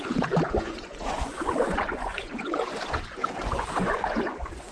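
Double-bladed kayak paddle stroking through calm water, the blades dipping in and swishing along the hull, with no steady rhythm.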